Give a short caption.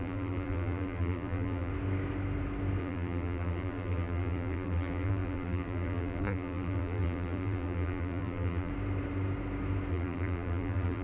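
Steady low mechanical hum from a running room appliance.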